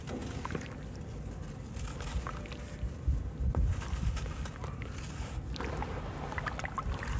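Hands crumbling wet sand-cement chunks into a basin of water, grit and lumps dropping in with splashes, then swishing and stirring the muddy water. Two louder splashes come about three and four seconds in, and many small splashes and drips follow in the second half.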